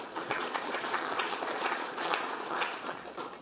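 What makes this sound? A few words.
audience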